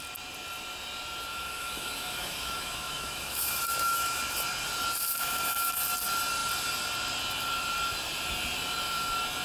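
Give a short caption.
A steady mechanical whine holding one high pitch over a constant hiss, with a few light clicks.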